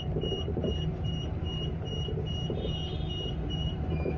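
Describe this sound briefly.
Cabin noise of an Olectra K9 electric bus on the move: a steady low hum and road noise.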